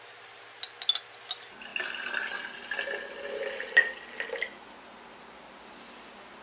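Liquid poured from glass jars into a glass mason-jar mug: a few glass clinks, then about three seconds of trickling and splashing into the glass, with a sharp clink near the end of the pour.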